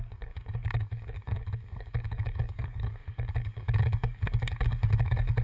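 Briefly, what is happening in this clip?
Wind buffeting a helmet-mounted camera's microphone on a fast mountain-bike descent: a loud, uneven low rumble. Over it runs the rattle and knocking of the bike and its tyres over the rough dirt trail.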